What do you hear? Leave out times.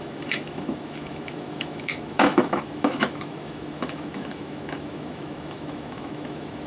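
Scattered clicks and taps of hand tools and a plastic wall switch being handled during wiring: pliers on wire and the switch plate being turned and set down.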